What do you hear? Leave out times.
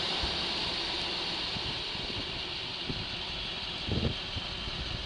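Duramax turbodiesel V8 running in a 1955 GMC M211 6x6 truck, with a high turbo whistle over the engine note.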